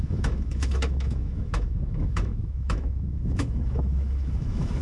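Small outboard boat under way at sea: a loud, steady low rumble of wind buffeting the microphone and the running motor, with a string of sharp, irregular clicks and knocks on top.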